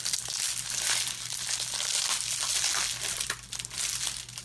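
Taped-up parcel packaging crinkling and crackling as it is handled and pulled open, in irregular bursts with the loudest crackles about half a second in and again around two to three seconds.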